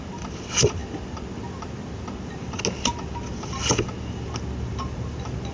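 Large oracle cards being handled and swapped in the hands: a handful of sharp, irregular clicks as card taps against card, the loudest about three and a half seconds in.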